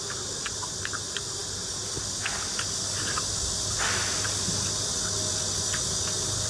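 A person eating spicy noodles and meatballs: small wet mouth clicks from chewing and a short slurp about four seconds in, over a steady high hiss.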